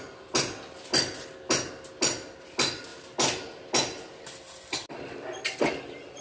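Steady hammer blows on metal, a little under two a second, each ringing briefly. The rhythm falters once about two-thirds of the way through, then picks up again.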